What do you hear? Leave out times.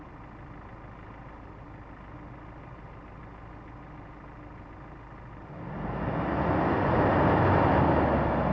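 Ford Ranger Raptor pickup idling quietly.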